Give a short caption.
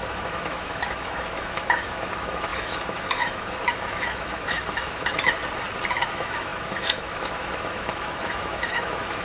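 Pork and vegetables sizzling steadily in a frying pan, with scattered clicks and scrapes of a metal spoon against a tin can as liver spread is scooped out into the pan.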